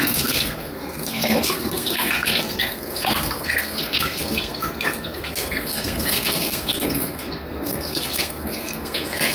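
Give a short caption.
Tap water running into a kitchen sink while fish are rinsed and cleaned by hand under it, with irregular splashes throughout.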